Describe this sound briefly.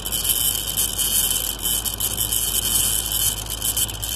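Long, steady breath drawn in through the mouthpiece of an incentive spirometer.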